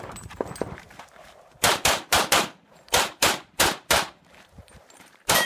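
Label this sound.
pistol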